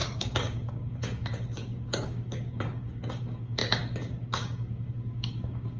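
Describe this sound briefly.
Patent leather tap shoes striking a hard floor in unaccompanied tap dancing: quick, irregular runs of sharp clicks.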